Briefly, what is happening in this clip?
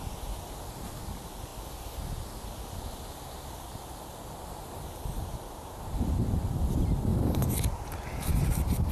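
Walking on a woodland footpath.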